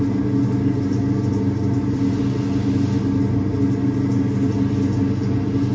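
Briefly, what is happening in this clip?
Electric potter's wheel motor humming steadily as the wheel spins, with faint swishes of wet clay under the potter's hands.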